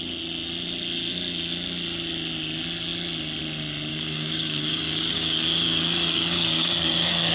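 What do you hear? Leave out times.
John Deere limited prostock pulling tractor's turbocharged diesel engine running at full throttle while dragging the pulling sled, with a high steady whine over the engine note. It grows louder as the tractor comes closer.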